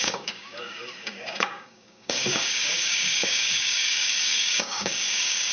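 AccuPlace 3065 adhesive-part applicator cycling as it peels a dome switch array from its liner and places it: a loud steady air hiss that stops twice, with mechanical clicks and a short rising-and-falling whine of a moving axis in between. The hiss drops away for a moment about one and a half seconds in, then comes back until about four and a half seconds in.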